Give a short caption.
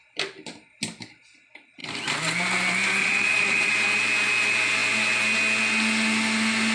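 Countertop blender blending a banana fruit shake.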